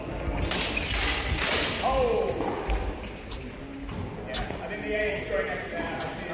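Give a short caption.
Knocks and thuds from a longsword sparring bout in a large hall over background chatter.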